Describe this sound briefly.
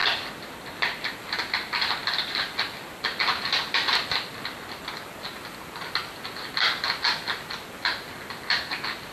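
A 3x3 Rubik's cube being turned quickly by hand: its plastic layers click and clack in fast, irregular runs of turns, with short pauses between runs.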